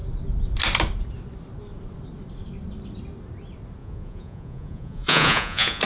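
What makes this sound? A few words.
rifle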